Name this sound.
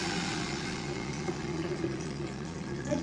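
water tap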